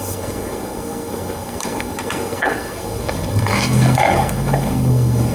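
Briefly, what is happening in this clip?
Scattered light clicks and clinks from a clamp-on gooseneck grow light being unclamped and handled, its clamp and light heads knocking together.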